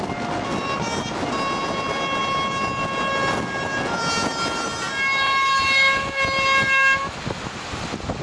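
Car horns sounding in long held notes at several different pitches, some overlapping, loudest about five and a half to seven seconds in, over the wind and road rumble of a ride in an open convertible.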